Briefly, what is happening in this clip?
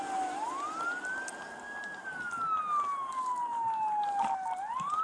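Police car siren wailing: one tone that climbs slowly, holds.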